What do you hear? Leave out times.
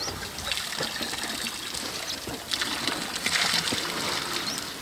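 African bush elephant drinking: faint trickling and pouring of water as it draws water up with its trunk. Birds call in the background.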